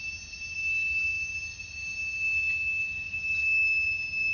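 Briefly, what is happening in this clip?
Freight cars rolling past, wheels squealing on the rails in one steady high-pitched tone over a low rumble.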